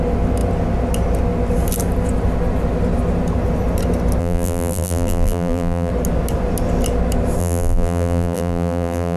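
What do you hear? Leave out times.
Lock pick working the pins inside a Codkey Locksys L52 pin-tumbler lock held under tension.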